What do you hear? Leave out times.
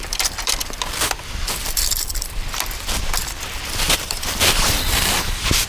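Irregular clicks, rustles and scrapes of handling noise as a body-worn camera is bumped and rubbed by clothing and fishing gear, over a steady low rumble of wind on the microphone.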